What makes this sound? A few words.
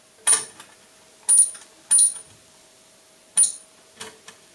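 tool clicks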